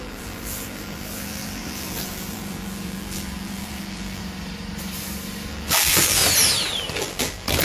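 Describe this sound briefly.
Light-rail car's pneumatic folding doors and retractable step.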